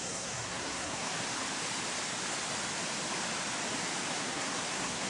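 Swollen, muddy floodwater rushing steadily down a creek over rocks and debris. It makes an even, loud rush with no breaks.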